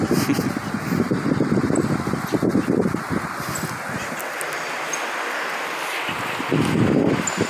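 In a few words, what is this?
rustling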